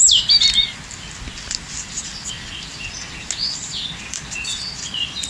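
Small birds chirping, with one loud falling chirp near the start and scattered short chirps after it. Faint ticks and rustles of rosemary needles being plucked from the sprig into a steel bowl.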